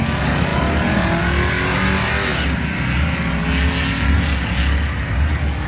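A Chevrolet Monte Carlo and a Camaro launching side by side down the drag strip at full throttle. Their engines rise in pitch as they accelerate away.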